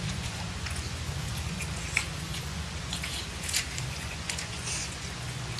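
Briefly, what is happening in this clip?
Boston Terrier puppies eating dry kibble from a metal pan: scattered small crisp crunches and clicks, over a steady low hum.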